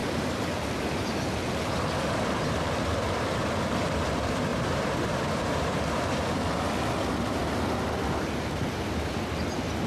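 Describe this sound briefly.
Spring water flowing and trickling into a pond: a steady, even rush of running water.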